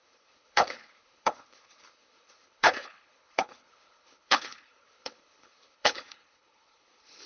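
Axe splitting a firewood round that is held together by a rubber strap on a chopping block. There are about eight sharp wooden chops; the four loudest come roughly every one and a half seconds, with lighter knocks between them.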